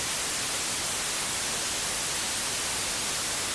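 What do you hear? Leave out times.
Steady white noise, an even hiss.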